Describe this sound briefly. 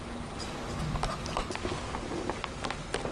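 Small dog tussling with a plush otter toy on a bedspread: scattered light taps, rustles and clicks.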